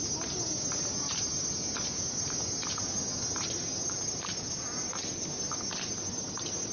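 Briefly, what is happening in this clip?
A steady, high-pitched chorus of insects droning without a break, with scattered light clicks.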